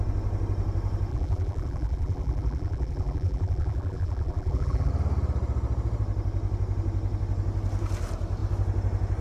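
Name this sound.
motorcycle engine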